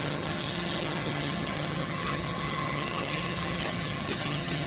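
Steady street traffic noise with about a dozen sharp, irregular clicks of a steel ice pick chipping a block of ice in a steel bowl.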